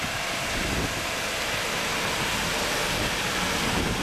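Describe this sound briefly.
Gusty storm wind blowing hard across the microphone.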